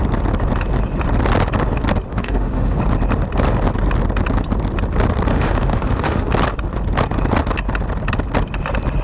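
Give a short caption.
Mountain bike riding down a rough dirt trail, heard from a camera mounted on the bike: wind rushing over the microphone, tyres on dirt and the bike rattling over bumps.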